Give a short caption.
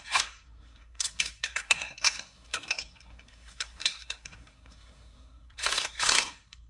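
Cordless electric ratchet running bolts in on an oil filter housing.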